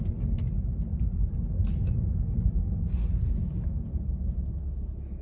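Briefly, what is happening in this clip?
Low road rumble of a car being driven, heard from inside the cabin, with a few faint clicks.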